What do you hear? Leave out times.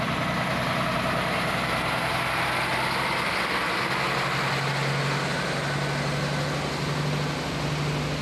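Heavy diesel truck engines running.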